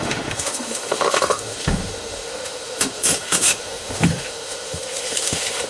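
Mugs and dishes being handled: scattered clinks and knocks, with a cluster of sharp clicks a little past the middle that is the loudest part.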